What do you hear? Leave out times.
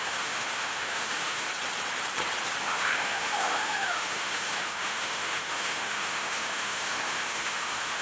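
Heavy rain falling steadily: a constant, even hiss of rain on the ground and leaves.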